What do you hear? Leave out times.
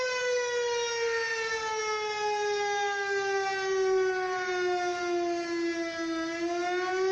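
STH-10 fire station siren sounding a slow wail, calling out the fire company.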